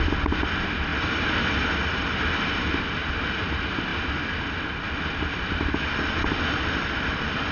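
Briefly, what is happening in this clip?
Steady wind rushing over the microphone during a fast downhill run on a mountain road, with a few short sharp clicks and knocks here and there.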